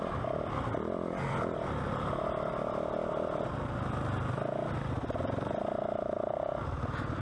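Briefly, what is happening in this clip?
Yamaha WR450F's single-cylinder four-stroke engine running while the bike is ridden.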